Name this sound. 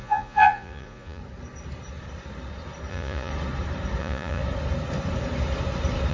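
freight train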